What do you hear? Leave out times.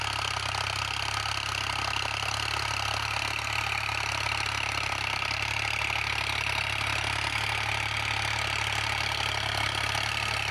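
New Holland 5510 tractor's three-cylinder diesel engine running steadily under load while pulling a cultivator through ploughed soil. It grows steadily louder as the tractor comes closer.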